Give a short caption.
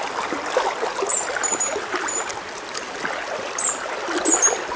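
River water flowing and rippling steadily through a shallow riffle.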